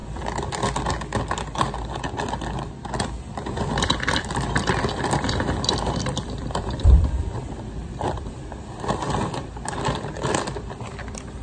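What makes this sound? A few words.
handling noise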